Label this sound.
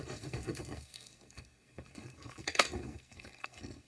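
slime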